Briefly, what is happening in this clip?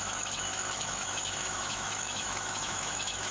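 CNC stone-engraving machine running as its head scans back and forth over a granite slab: a steady mechanical noise with a high whine and fine rapid ticking.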